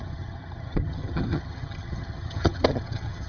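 Cabin noise inside a truck driving slowly on a rough dirt road: a steady low rumble from the engine and tyres, with a few sharp knocks and rattles about a second in and again around two and a half seconds in.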